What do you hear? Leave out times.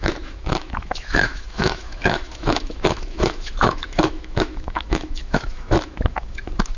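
Packed shaved ice being bitten and chewed: a dense, continuous run of crisp crunches and crackles.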